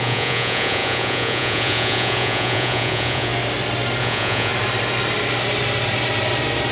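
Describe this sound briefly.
Steady mechanical hum with an even airy hiss, like a fan running.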